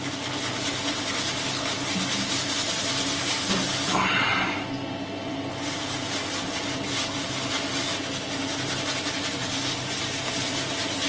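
Badger-hair shaving brush working shaving cream into a lather on a bearded face, a steady bristly scrubbing hiss with a brief louder swell about four seconds in.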